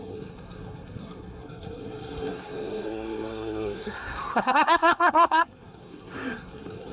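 Small old motorcycle engine running with the revs rising and falling, the second time from about two to four seconds in. About four and a half seconds in comes a loud, rapid stuttering burst of some eight pulses lasting about a second.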